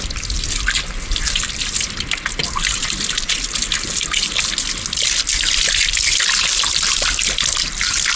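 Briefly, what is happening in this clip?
Water trickling and splashing.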